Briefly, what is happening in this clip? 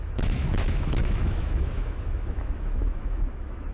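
Aerial fireworks shells bursting.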